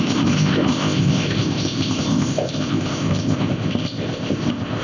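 Handheld shower head running a small stream of water over a person's head and body in a camping-car shower cubicle: a steady spray and splatter. A steady low hum runs under it, which fits the motorhome's water pump running while water is drawn.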